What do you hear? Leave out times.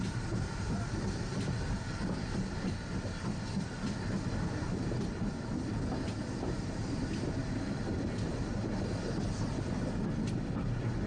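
GWR 4575 class 'Small Prairie' 2-6-2T steam locomotive working an auto-coach.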